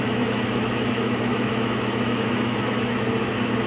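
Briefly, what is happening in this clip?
Countertop blender running on a thin liquid mix, with a few handling clicks just before.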